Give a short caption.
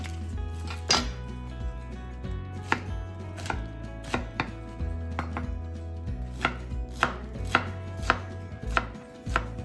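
Knife chopping food on a cutting board.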